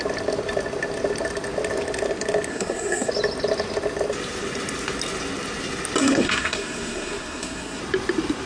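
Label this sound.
samovar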